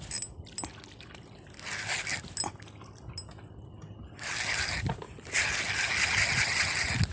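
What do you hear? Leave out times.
Water sloshing and splashing against the side of a small boat on a choppy sea, coming in irregular bursts with a few low knocks.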